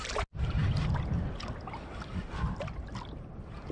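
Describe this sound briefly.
Water rushing and splashing along a fishing kayak's hull as a large hooked fish tows the kayak.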